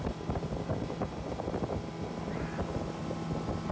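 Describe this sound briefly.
Motorboat engine running steadily at towing speed, a continuous hum with several held tones, with wind buffeting the microphone.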